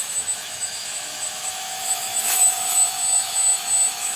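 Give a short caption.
Electric motors of a homemade RC lawn mower built on an old electric wheelchair, running with a buzzing whine whose pitch wavers.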